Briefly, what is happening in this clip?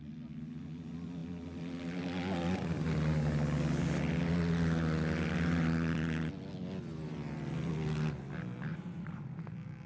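A pack of racing ATVs with engines revving and changing pitch as they power around a dirt track.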